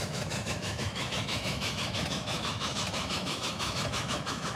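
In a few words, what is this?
steam train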